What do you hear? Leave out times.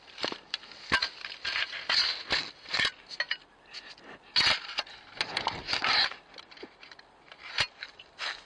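A black bear nosing and rubbing against a trail camera.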